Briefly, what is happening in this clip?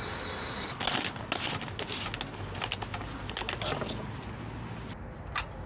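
Dry rice poured into a stainless steel pot.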